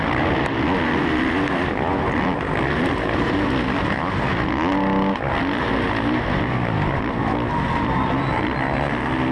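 Motocross bike engine at race pace, heard from the rider's helmet. Its pitch climbs and drops again and again with throttle and gear changes, over a constant rush of wind and track noise.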